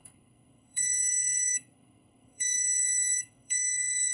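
Eggtimer Quasar flight computer's onboard buzzer sounding three steady, high beeps, each just under a second long, on first power-up: a sign that the board is alive and working. A brief click comes right at the start.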